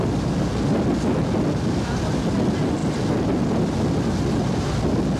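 Wind buffeting the microphone over the steady low running of a passenger boat under way, its engine and the water along its hull making a continuous rumble.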